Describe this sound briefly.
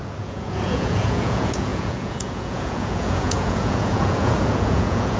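Steady road traffic noise.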